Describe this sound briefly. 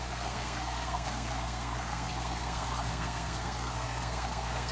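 Aquarium filtration water trickling and splashing steadily into a sump or filter section, with small scattered droplet ticks, over a steady low hum.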